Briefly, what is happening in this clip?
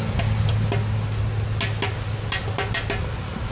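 Scattered sharp taps and clicks of hand work inside a car tyre during a cut repair, over a steady low hum.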